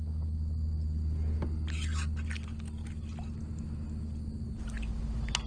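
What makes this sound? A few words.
fish splash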